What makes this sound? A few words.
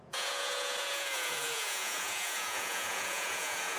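angle grinder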